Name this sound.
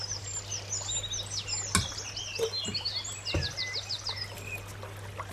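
machine hum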